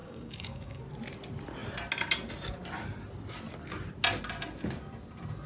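Utility knife blade scraping excess tile adhesive off a porcelain tile joint, in short irregular scrapes and clicks; the sharpest one comes about four seconds in.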